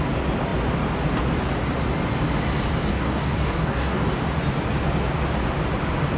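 Steady low rumble of a car driving along the road: engine and tyre noise with no distinct events.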